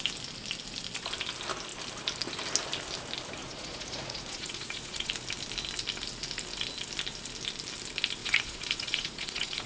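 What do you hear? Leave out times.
Breaded chicken drumsticks deep-frying in rendered beef large-intestine (daechang) fat.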